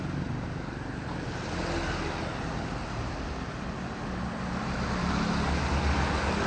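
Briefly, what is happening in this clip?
Motor vehicles passing, engine hum and tyre noise swelling and fading several times over a steady background hiss.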